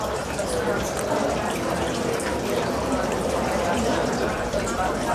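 Steady background chatter of many diners talking at once in a restaurant, overlapping voices with no distinct words.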